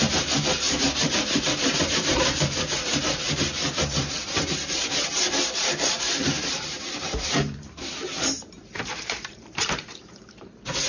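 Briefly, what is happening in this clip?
Fast back-and-forth scrubbing strokes on a kitchen cabinet shelf that has been sprayed with cleaner, scouring off built-up dirt.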